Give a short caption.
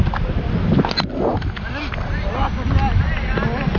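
A cricket bat hitting the ball.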